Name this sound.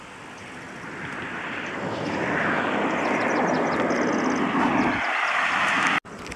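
vehicle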